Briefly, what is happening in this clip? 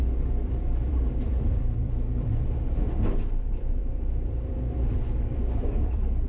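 Hyundai excavator's diesel engine running steadily under load, heard from the operator's cab as the bucket works rocks. A few short knocks of stone and steel break in at times.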